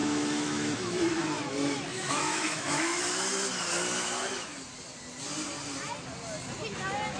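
Audi TT rally car's engine revving hard past, its pitch stepping up and down through gear changes, then fading about four and a half seconds in as the car pulls away. Spectators' voices come in near the end.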